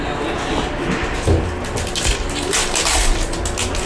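Foil trading-card pack wrapper crinkling in the hands: a few short rustles a little past halfway, the loudest two close together.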